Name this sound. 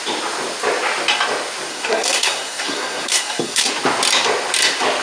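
ratchet wrench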